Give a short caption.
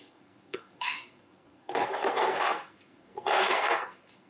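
Metal tools and parts handled on a workbench: a few short scraping, clattering noises.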